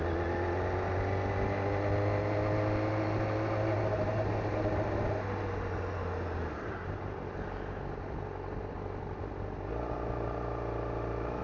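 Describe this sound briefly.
Yamaha YZF-R6 600 cc inline-four engine heard from on board while riding slowly in town.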